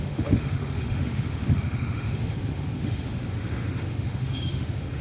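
Fully loaded BOXN covered freight wagons rolling past on broad-gauge track: a steady low rumble of steel wheels on rail, with a few sharp knocks. A brief high squeak comes about four and a half seconds in.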